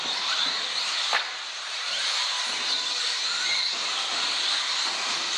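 A pack of electric radio-controlled off-road cars racing on a carpet track, a steady hiss of high-pitched motor whine and tyre noise with whines rising and falling through it. One sharp knock sounds just under one and a half seconds in.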